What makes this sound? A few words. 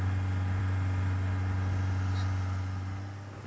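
outboard motor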